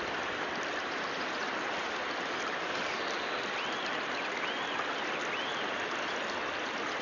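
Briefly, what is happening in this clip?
Steady rush of a flowing stream.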